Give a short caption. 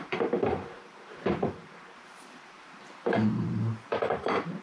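Scattered sharp knocks and clicks of an air rifle and its parts being handled on a workbench, in short clusters with quiet gaps between.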